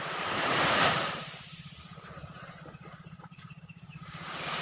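Small waves washing up onto a sand and pebble beach: one wash swells and fades about a second in, and another builds near the end. A steady low motor hum runs underneath.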